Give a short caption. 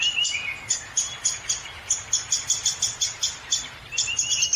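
Recorded downy woodpecker calls.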